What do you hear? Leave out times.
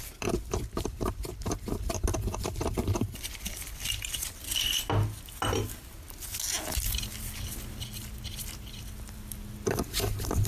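Hand-handling noise from the metal chassis and black counterweight block of a Märklin R-910 toy locomotive as the parts are fitted together.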